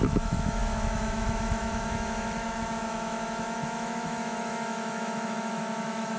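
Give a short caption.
DJI Air 2S quadcopter hovering: its four motors and propellers make a steady hum of several even tones at once, with a fairly low tone.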